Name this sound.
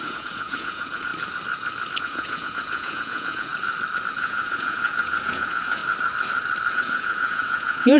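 night animal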